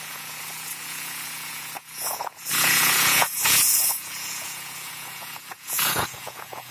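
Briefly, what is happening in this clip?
Motorcycle engine of a tricycle running steadily under way.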